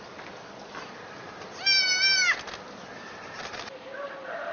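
A goat kid bleating: one loud, wavering high call about one and a half seconds in that lasts under a second. There is a short faint bleat at the start and a lower, drawn-out bleat near the end.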